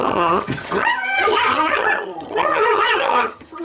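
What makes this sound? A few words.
puppy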